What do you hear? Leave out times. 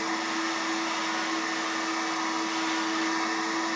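Window-cleaning robot's suction fan running steadily, holding the robot to the glass as it crawls across the pane: an even whirring hiss with one constant hum-like tone under it.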